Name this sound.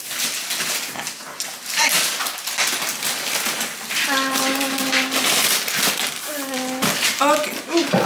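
voice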